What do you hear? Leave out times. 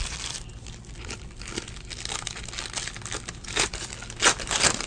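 Foil trading-card pack wrappers being torn open and crinkled by hand, in irregular bursts.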